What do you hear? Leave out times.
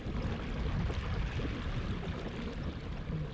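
Wind and water noise around a fishing kayak on open water as a storm comes in: a steady rushing with a low rumble underneath.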